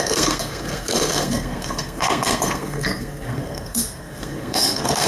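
A small bottle brush scrubbing inside the plastic tube of a De'Longhi ECAM22.110 coffee machine's dispenser, in short irregular scrapes, with a few clicks of the hard plastic parts being handled.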